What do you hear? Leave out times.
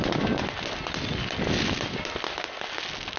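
Fireworks going off: a dense, continuous crackle of sharp bangs and pops from aerial bursts and firecrackers over a steady rumble.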